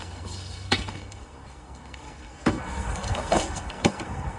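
Black plastic silage tarp being spread out and walked on: a few sharp crackles and snaps of the sheet, one about a second in and three more in quick succession past the middle, over a low steady rumble.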